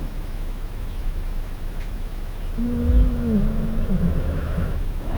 Podge ... the bull mastiff ... sleeping ... snoring ... again ... integral LS 14 mics ... she was seriously distressed ... we thought she might not return from the vets ... she's back with her family and none the worse ... rumble on old girl ... sadly Podge passed away ... 2019/12/28 ... an old and gentle lady ...
Helperthorpe, Malton, UK, 1 July 2019